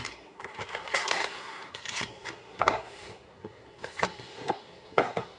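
Foil card packs being lifted out of a cardboard box and set down in stacks on a desk: irregular crinkles of the foil wrappers and light taps as they land.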